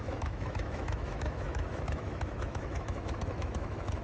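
Vintage two-cylinder tractor engine running at a slow idle: rapid, evenly spaced exhaust pops over a low rumble.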